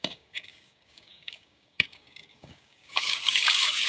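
A few sharp ticks as rock salt is sprinkled onto cut sardines. About three seconds in, a dense, gritty wet scrubbing starts: the sardines are being rubbed with rock salt and water in an earthen clay pot to clean them.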